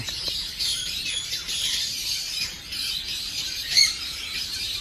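A flock of caged parakeets chattering and chirping continuously, with one sharp, loud call about four seconds in.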